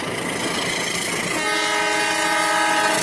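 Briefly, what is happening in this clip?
Battery-powered toy trains running on plastic track.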